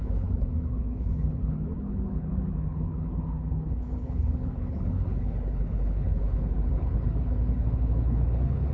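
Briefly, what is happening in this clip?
Interior noise of a 2001 Mercedes-Benz O405NH bus under way: the rear diesel engine and drivetrain make a steady low rumble.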